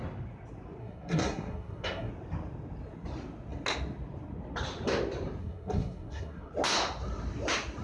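Golf clubs striking balls on a covered driving range: a string of sharp cracks every second or two. The loudest comes about six and a half seconds in.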